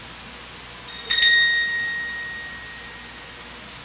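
A single strike of an altar bell, ringing clearly and fading away over about a second and a half, marking the elevation of the chalice at the consecration.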